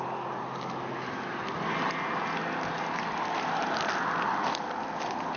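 Road traffic: a car driving past on the highway, an even rush of tyre and engine noise that swells in the middle and eases off toward the end.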